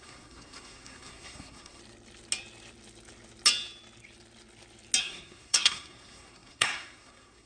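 Ground chuck sizzling as it browns in a stainless steel pan, stirred and scraped with a slotted spatula. Several sharp knocks of the spatula against the pan come mostly in the second half.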